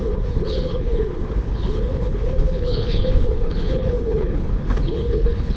10:26 Berlin Bürknerstr., backyard window - Hinterhof / backyard ambience
it was meant as a test, but these both pidgeons communicating are worth to keep.